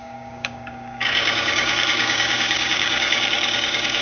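Bench-top oil friction test machine switched on about a second in: its small electric motor spins the test bearing in a cup of Motorcraft 5W-30 dosed with UHP Innovation HP Shot, starting abruptly and then running steadily.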